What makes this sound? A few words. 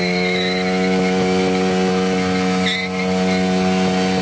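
motorcycle engine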